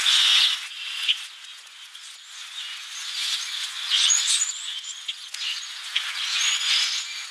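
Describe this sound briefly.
Short, high bird chirps and whistled notes over recurring bursts of rustling noise.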